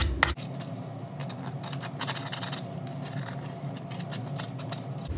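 Sandpaper wrapped around a sanding block being rubbed by hand over a small wooden piece, in short scratching strokes that grow fainter after the first half second.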